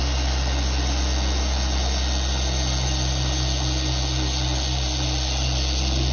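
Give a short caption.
Dual-action polisher running steadily with a foam pad on car paint: a constant motor hum with a low drone.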